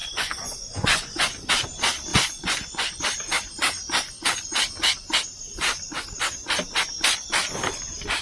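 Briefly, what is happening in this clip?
A plastic hand trigger sprayer squirting over and over in quick runs of short hissing spurts, with brief pauses, as plant leaves are sprayed against leaf-eating pests. Insects trill steadily underneath.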